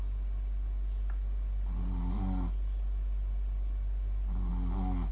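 Shih tzu snoring in its sleep: three short, pitched snores about two and a half seconds apart, over a steady low hum.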